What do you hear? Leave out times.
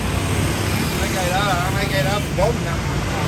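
Steady low rumble of street traffic.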